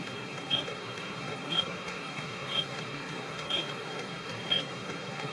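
Carbon monoxide meter alarm beeping, a short high beep about once a second, six times, over the steady running noise of a diesel heater. The alarm is set off by high carbon monoxide, around 500 ppm, as the heater lights.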